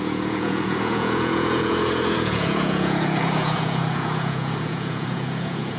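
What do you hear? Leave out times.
Engine of a passing motor vehicle.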